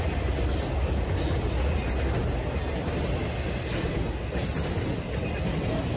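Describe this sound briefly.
Cars of a BNSF intermodal freight train, double-stack container and trailer cars, rolling past: a steady rumble and rattle of wheels on rail with occasional faint squeals.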